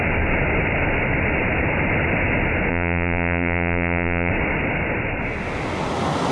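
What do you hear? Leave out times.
Stream water splashing steadily over a small rocky cascade, sounding dull and muffled.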